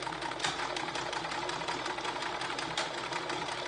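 Singer electric sewing machine running steadily, stitching a wide zigzag. Two sharp clicks come through, about half a second in and again near three seconds.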